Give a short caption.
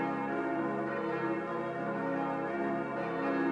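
Full peal of six bronze church bells cast by Schilling in 1958, tuned A♭–B♭–D♭–F–A♭–B♭, all ringing together in a continuous overlapping chime.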